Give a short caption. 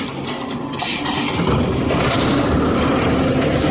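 Automated side-loader garbage truck's diesel engine running as the truck drives slowly past and pulls up to the next carts.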